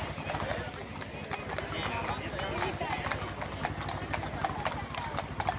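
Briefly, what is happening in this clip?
Several horses' hooves clip-clopping at a walk on stone paving, over a crowd's chatter.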